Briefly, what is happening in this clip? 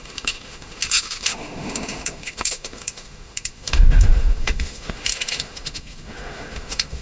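Light clicks and rattles of hard plastic model-kit parts being handled and turned over in the hands.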